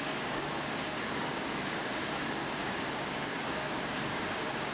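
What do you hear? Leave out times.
Wheel loader's diesel engine running steadily.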